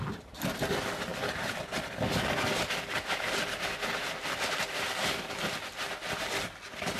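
A cloth rubbing and wiping over a pocket knife's bare metal frame, its scales removed: a rough, scratchy rubbing noise that starts about half a second in and stops about a second before the end.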